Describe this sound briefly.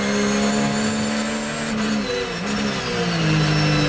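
Porsche 911 GT3 R race car's flat-six engine heard from inside the cockpit at racing speed.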